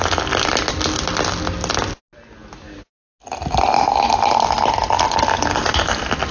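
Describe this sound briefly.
Plastic piping bag crinkling as it is squeezed, with soft crackling as whipped body butter is piped into a jar, in two stretches with a short pause in between.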